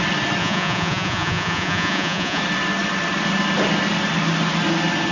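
Robot vacuum cleaner running, a steady whir with a faint constant high whine.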